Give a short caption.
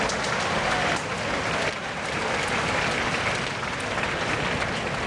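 Sumo arena crowd cheering and applauding as a bout ends, a dense roar of claps and voices that slowly dies down.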